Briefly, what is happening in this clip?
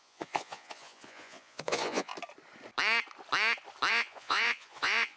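Ducks quacking in runs of repeated calls.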